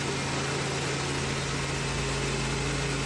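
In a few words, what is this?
small engine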